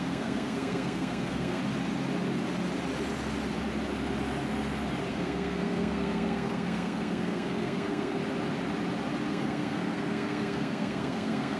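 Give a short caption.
Diesel power pack of a multi-axle self-propelled modular transporter running steadily under load as it carries a ship's hull block, a constant engine drone with a low rumble underneath.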